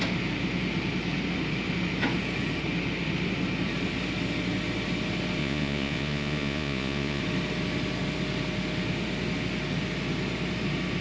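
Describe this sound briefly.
A steady mechanical hum with a low drone and a thin high tone, unchanging in level throughout.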